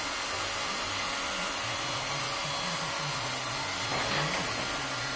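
Electric heat gun blowing hot air steadily, heating vinyl wrap film, with a sharp click near the end.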